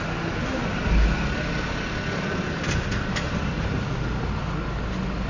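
Street traffic noise with a heavy vehicle's engine rumbling close by. A low thump about a second in, and a brief high squeal with a few clicks about two and a half seconds in.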